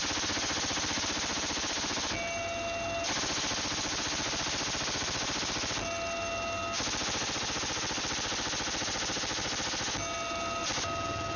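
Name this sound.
machine gun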